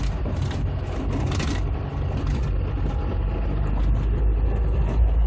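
A car driving slowly on a gravel road, heard from inside the cabin: a steady low rumble of engine and tyres, with a few sharp crackles of gravel under the tyres in the first two seconds.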